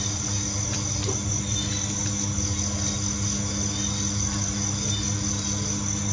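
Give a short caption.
Steady low hum with a continuous high-pitched, pulsing whine above it.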